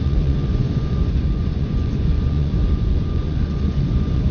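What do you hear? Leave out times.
Cabin noise inside an Embraer 190 jetliner on approach: a steady low rumble of the General Electric CF34 turbofans and the airflow over the fuselage, with a thin steady high tone running through it.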